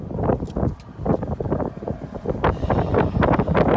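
Wind buffeting the phone's microphone in irregular gusts, mixed with knocks from the phone being handled.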